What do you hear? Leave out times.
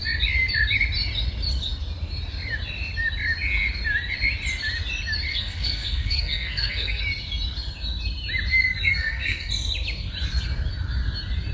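Many small birds chirping and singing at once in an early-morning dawn chorus, with short overlapping calls throughout.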